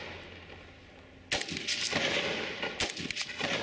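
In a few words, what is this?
rifle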